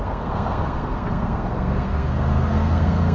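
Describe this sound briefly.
Nylon zip ties ratcheting as they are pulled tight through a plastic grille insert.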